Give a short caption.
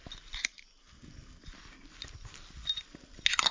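Handling noise from a metal flashlight being fiddled with while it keeps failing: irregular clicks, knocks, scrapes and small rattles from hands on the metal body and nearby gear.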